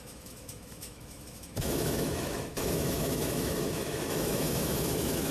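Hot-air balloon's propane burner firing: a sudden loud rushing blast about two seconds in, broken once for a moment a second later, then held steady for about three more seconds.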